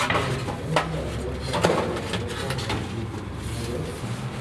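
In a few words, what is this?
bakery work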